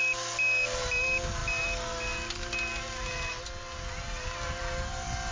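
Caterpillar 259D3 compact track loader running steadily on its diesel engine while its reversing alarm beeps about twice a second, a sign the machine is backing up. The beeping stops about three seconds in, when the loader stops reversing, and the engine keeps running.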